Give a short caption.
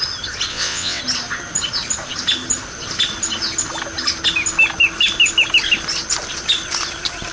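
Several songbirds chirping and singing.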